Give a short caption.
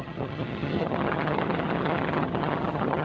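Loud rushing wind noise on the microphone of a phone carried on a moving motorcycle, mixed with road noise.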